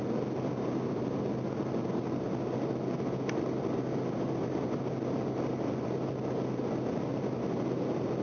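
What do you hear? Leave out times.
BMW E90 3 Series at high motorway speed, heard from inside the cabin: a steady engine drone under heavy wind and tyre noise.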